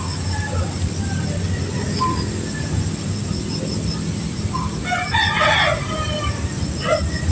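A rooster crowing once, faintly, about five seconds in, with a couple of short calls near the end.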